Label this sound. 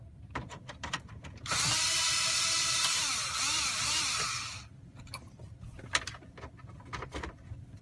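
cordless screwdriver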